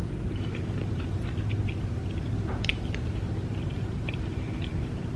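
Chewing a mouthful of creamy lobster mac and cheese with lips closed: soft, scattered wet mouth clicks, over a steady low hum.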